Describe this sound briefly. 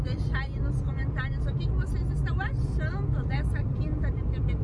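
A woman talking inside a moving car, over the steady low rumble of road and engine noise in the cabin.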